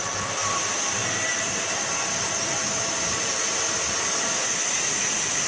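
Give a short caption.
Band saw running and cutting through a thick block of wood: a steady high hiss.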